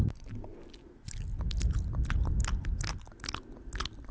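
Wet ASMR mouth sounds right at the microphone, with hands cupped around the grille: many irregular lip and tongue clicks and smacks over a low rumble.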